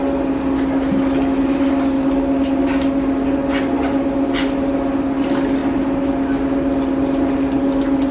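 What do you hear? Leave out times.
A steady low mechanical hum runs throughout and is the loudest sound.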